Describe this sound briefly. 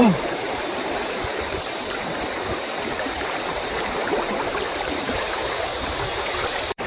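Shallow river water flowing steadily in a constant rush.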